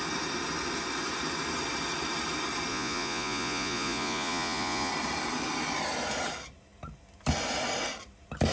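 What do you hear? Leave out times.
Gas blowtorch burning with a steady rushing hiss as it heats a copper pipe joint for soldering.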